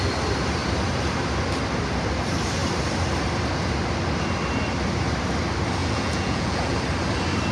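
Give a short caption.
Steady noise of an Amtrak train at the station.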